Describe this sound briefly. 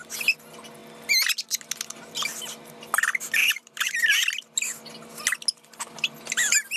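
Two young women squealing and giggling in high, squeaky voices: many short cries one after another, without words.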